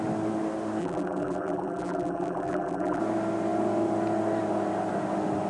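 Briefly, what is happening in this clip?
Deck-mounted engine of a flat pontoon ferry running steadily, a constant, even hum.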